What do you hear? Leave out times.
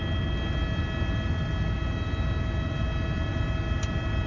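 Helicopter engine and rotors heard from inside the cabin as it takes off and climbs.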